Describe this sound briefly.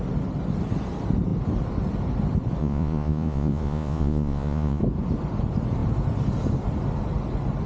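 Wind buffeting the microphone of a camera held outside a slowly moving car, a steady low rumble with the car's running and tyre noise underneath.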